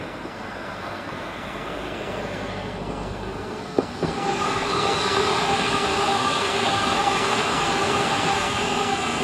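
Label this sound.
train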